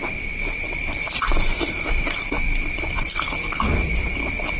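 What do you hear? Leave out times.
Close-up eating sounds: a person chewing mouthfuls of rice and duck curry, with wet mouth clicks and smacks and the squelch of fingers working the curried rice.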